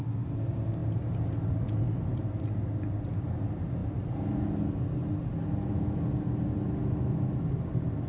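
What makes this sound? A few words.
car engine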